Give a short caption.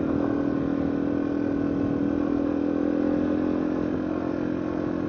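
Yamaha TW200's single-cylinder four-stroke engine running as the motorcycle rides along a dirt track at an even pace.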